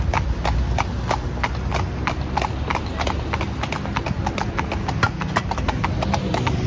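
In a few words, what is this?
horse hooves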